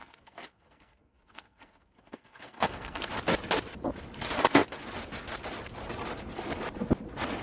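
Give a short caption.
Clear plastic wrapping crinkling and crackling as it is pulled off a boxed 3D printer.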